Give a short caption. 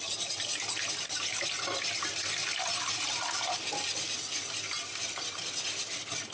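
Wire whisk beating eggs and milk in a glass bowl.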